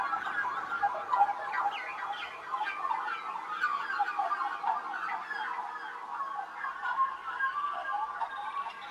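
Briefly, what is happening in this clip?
A dense chorus of many small birds chirping and chattering at once.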